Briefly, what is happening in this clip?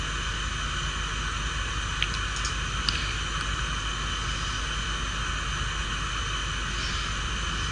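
Steady background hiss with a low electrical hum and a few faint high whines, unchanging throughout.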